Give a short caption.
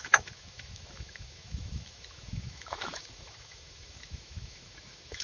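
Lake water lapping, with a few short splashes and knocks at irregular moments over a low rumble.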